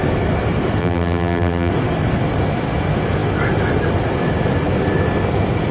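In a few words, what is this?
aircraft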